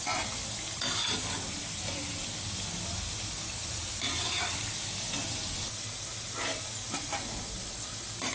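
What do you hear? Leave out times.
Chakli frying in hot oil in a nonstick pan: a steady sizzle, broken by a few short sharp clicks of a utensil against the pan as the golden pieces are lifted out.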